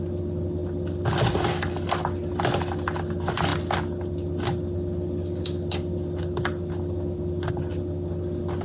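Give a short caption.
Fresh salad leaves (spring mix) rustling and crinkling as they are picked through and pulled apart by hand in a plastic bowl, in scattered short bursts over a steady low hum.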